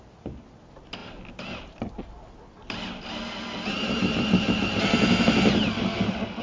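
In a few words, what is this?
cordless drill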